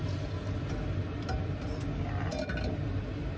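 Steady hum of a kitchen exhaust fan, with a sharp metal clank a little under two and a half seconds in as a steel saucepan is set down on the stovetop, and a lighter knock of pot and spoon before it.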